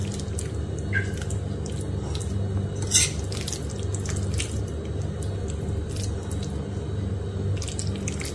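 A steel spoon scoops thick vegetable curry (aviyal) out of a stainless steel pan onto a plate, with soft squelches and scattered light clinks and scrapes of metal on metal. The loudest clink comes about three seconds in, over a steady low hum.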